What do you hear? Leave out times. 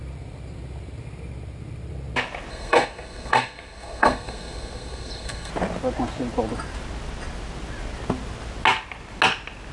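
Sharp hammer blows on metal while a rigid fence post is being fitted: three quick strikes.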